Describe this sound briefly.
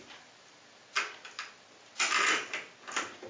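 Series of sharp clicks and knocks from a Stack-On PC-650-B portable lock case being handled, unlatched and its lid lifted open.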